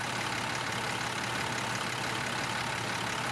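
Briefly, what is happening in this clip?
International DT466 7.6-litre inline-six diesel in a dump truck, idling steadily at an even pitch.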